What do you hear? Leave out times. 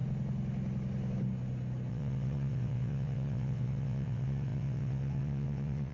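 1977 Peterbilt 359's diesel engine heard from inside the cab, running steadily under load.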